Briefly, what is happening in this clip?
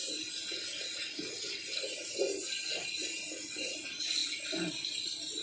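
Kitchen tap running into a sink while plates are washed under it, with dishes knocking together now and then.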